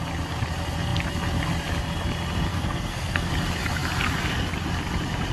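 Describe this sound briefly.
Motorcycle riding along a road: steady engine and wind rumble.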